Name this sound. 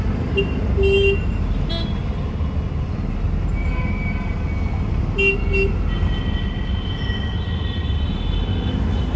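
traffic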